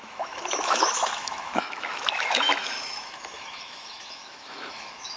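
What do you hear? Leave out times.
Water moving around a kayak hull, with handling noises from the boat.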